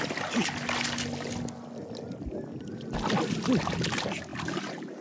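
Hands splashing and churning shallow muddy water in a flooded rice paddy while groping in the mud for a fish. The splashing comes in two spells, with a quieter gap around the middle.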